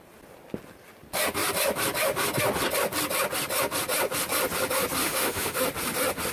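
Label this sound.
hand saw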